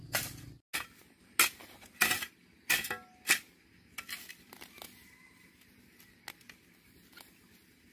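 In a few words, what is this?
knocking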